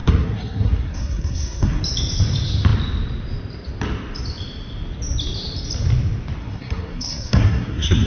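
Basketball being bounced on a hardwood gym floor at irregular intervals, mixed with many short, high-pitched squeaks of sneakers on the wooden floor as players run and cut.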